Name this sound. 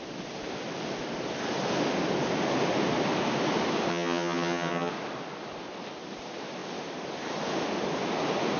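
ocean surf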